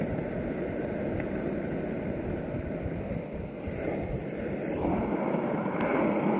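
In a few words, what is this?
skateboard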